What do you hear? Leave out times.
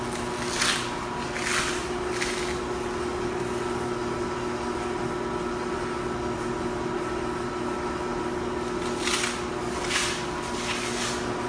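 Steady machine hum made of several fixed tones.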